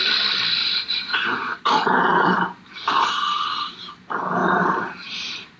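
Kitten growling and hissing in a series of short bursts as a hand reaches in to pet it, a defensive warning.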